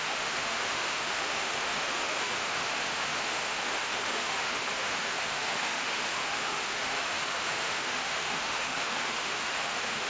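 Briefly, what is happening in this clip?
Water rushing and churning into a pool through a strong inflow, a steady rushing sound.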